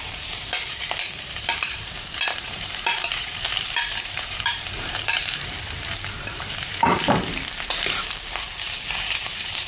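Chopped onions frying in hot coconut oil with a steady sizzle, while a steel spoon stirs them, knocking and scraping against the pan about once or twice a second. A louder clank about six and a half seconds in.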